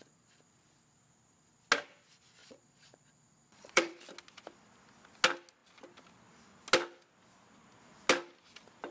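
A mallet striking a wooden block to drive a two-piece aluminum bushing into a Pontiac Fiero steel engine cradle. Six sharp knocks, about one every second and a half after the first, each with a short ring.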